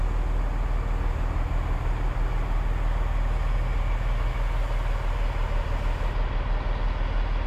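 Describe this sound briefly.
Class 166 diesel multiple unit running into the platform.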